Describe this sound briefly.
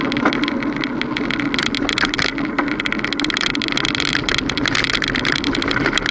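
Riding noise from a 2011 Trek 3700 mountain bike on the road: a steady, loud hum with many small clicks and rattles throughout, picked up by the bike-mounted action camera.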